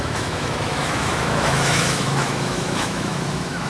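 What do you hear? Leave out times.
Road traffic: motor vehicles driving past with their engines running.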